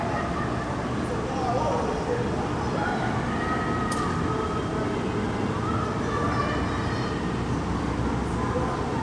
Clara Barton rooftop DC
Rooftop party and helicopter flyover in Penn Quarter, downtown DC.
DC, USA, 19 September